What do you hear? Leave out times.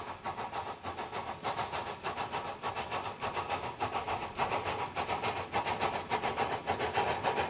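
Open wooden carriages of a narrow-gauge field railway rolling past close by. After a sudden cut, the 1917 Krauss steam locomotive Taxus approaches, with a rapid, even clatter that grows steadily louder as it nears.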